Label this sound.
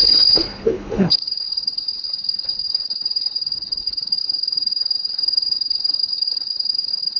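whine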